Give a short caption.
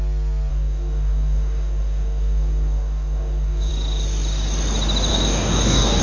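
Steady low electrical mains hum.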